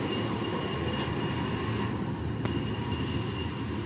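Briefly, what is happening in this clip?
Railway track maintenance machines, a multiple tie tamper and a ballast regulator, running along the line.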